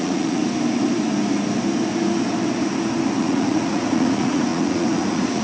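Car wash's air-dryer blowers running steadily: an even rushing noise with a low hum beneath it.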